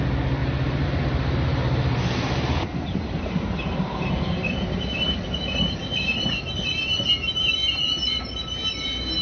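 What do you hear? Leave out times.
Metra bilevel commuter train rolling along the platform: a steady rumble with a low drone.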